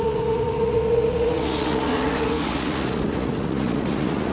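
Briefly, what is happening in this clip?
Sport motorcycle engine at speed with heavy wind rush.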